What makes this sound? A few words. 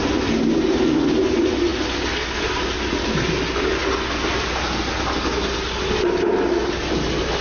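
water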